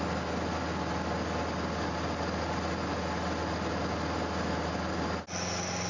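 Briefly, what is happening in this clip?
Steady drone of a Cessna 172N Skyhawk's four-cylinder Lycoming O-320 engine and propeller in cruise flight, heard inside the cabin.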